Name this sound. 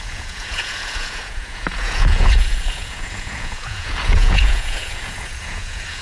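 ocean waves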